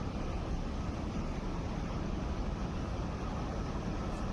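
Steady low rumble of a cable-hauled funicular tramcar rolling along its rails, with no distinct knocks or changes.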